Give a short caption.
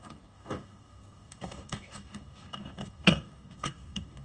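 Metal clicks, clinks and knocks as a Stihl HT-KM pole pruner's chainsaw bar and chain are handled on a wooden workbench.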